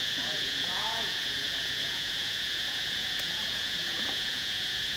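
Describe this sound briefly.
Steady high-pitched insect chorus, a continuous drone, with scattered short chirps over it.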